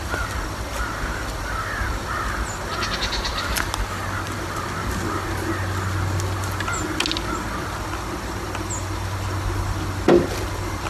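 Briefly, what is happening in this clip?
A hammer striking the wooden shed framing: a light tap.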